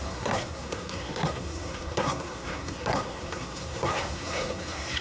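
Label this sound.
spatula stirring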